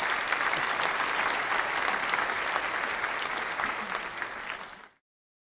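Applause from a crowd, many hands clapping at once, which cuts off suddenly about five seconds in.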